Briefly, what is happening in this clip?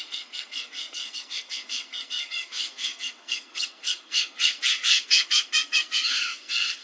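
Lined seedeater (Sporophila lineola) singing: a few short high phrases.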